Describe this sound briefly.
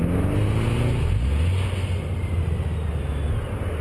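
Ride sound from a Honda Gold Wing motorcycle at highway speed: steady wind rush over the microphone with the engine running underneath.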